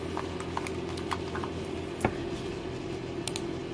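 Light, scattered clicks and taps of handling close to the microphone, the sharpest a little after two seconds in, over a faint steady hum.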